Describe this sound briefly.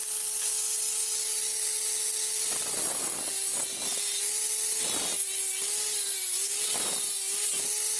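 Maktec angle grinder with a wire brush wheel running and scrubbing rust off the metal gear-housing cover of an antique breast drill. A steady motor whine briefly dips in pitch several times, over a constant hiss of wire on metal.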